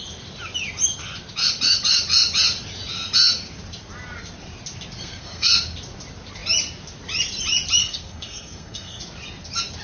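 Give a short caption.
Birds calling.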